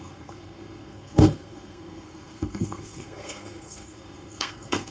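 One sharp knock about a second in, then light scattered taps and rustles: a sheet of cardboard and tools being handled on a worktable.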